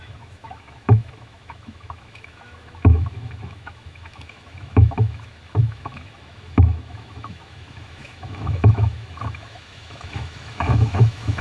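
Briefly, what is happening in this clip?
River water rushing and splashing against an Old Town canoe's hull as it runs through riffles.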